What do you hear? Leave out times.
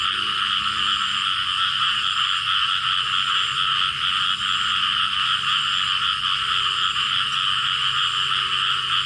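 Dense, steady night chorus of many frogs calling together, with fainter low calls underneath.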